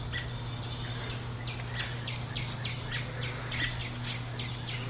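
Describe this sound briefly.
Songbirds calling outdoors.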